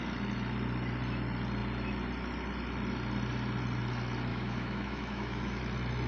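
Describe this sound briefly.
Vintage Massey Ferguson tractor engines idling steadily.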